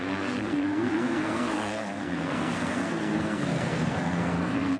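MX2 motocross bike engines racing on the track, their pitch rising and falling as the riders work the throttle. The sound cuts off suddenly near the end.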